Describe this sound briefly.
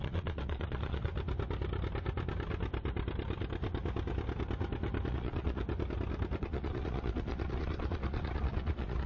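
Big farm tractor engines working under load while plowing.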